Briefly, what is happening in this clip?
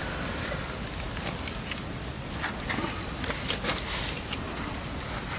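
Insects chirring in the forest: one steady, high-pitched unbroken tone, with scattered faint clicks from the ribs being handled on the stick.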